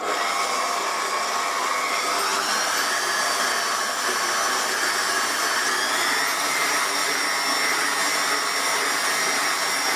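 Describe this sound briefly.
Electric stand mixer switched on with a click or two of its speed dial.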